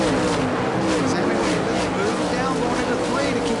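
Winged sprint cars' 410 cubic-inch V8 engines running at full racing speed as several cars pass close by in quick succession, each engine's pitch falling as it goes past.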